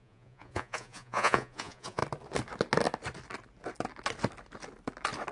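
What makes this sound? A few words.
plastic packaging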